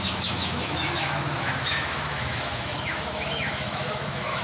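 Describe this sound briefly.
Birds chirping in short calls, faint, over a low steady hum.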